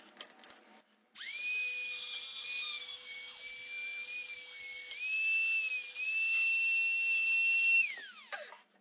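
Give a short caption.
A handheld rotary tool fitted with a thin abrasive cut-off disc. It starts with small clicks as the disc is fitted onto the mandrel.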